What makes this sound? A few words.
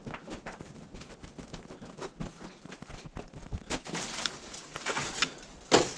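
footsteps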